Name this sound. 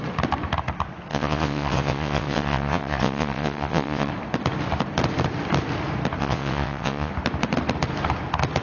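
fireworks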